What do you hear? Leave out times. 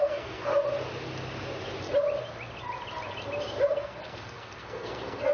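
A dog barking in short, sharp barks and yips at irregular intervals, about ten in all.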